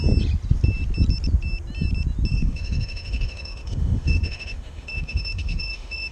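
Handheld metal-detector pinpointer beeping in short pulses as it is passed over a clump of soil, the beeps quickening into a steady tone about two and a half seconds in: it is signalling metal in the soil. Soil crumbling and rustling under the fingers runs beneath it.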